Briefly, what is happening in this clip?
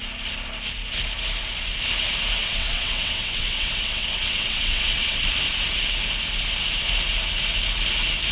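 Motorcycle riding at speed, with loud wind rush over the engine.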